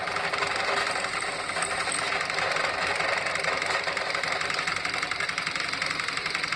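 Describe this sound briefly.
A drill press runs steadily as its bit drills holes through the back of an antique Westinghouse fan's metal motor housing.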